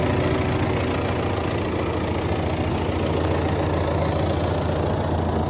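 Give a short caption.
John Deere 6125R tractor's six-cylinder diesel engine idling steadily.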